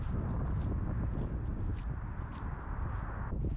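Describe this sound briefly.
Wind buffeting the microphone.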